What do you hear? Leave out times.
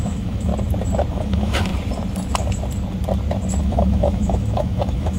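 Lop-eared rabbits chewing pellets from a bowl close to the microphone: quick, even crunching that runs on.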